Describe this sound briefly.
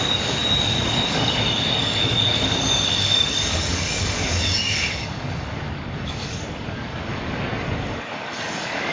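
Double-stack intermodal well cars rolling past at track side, a steady rumble of steel wheels on rail.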